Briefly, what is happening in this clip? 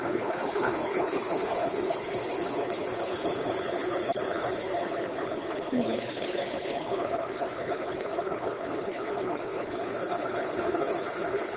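Handheld hair dryer running steadily: a constant motor whir and airflow hiss with a steady whine.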